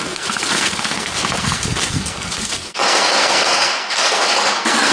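Footsteps and rustling through leaves and undergrowth, then from about three seconds in an airsoft rifle firing rapid full-auto bursts, three in quick succession with short breaks.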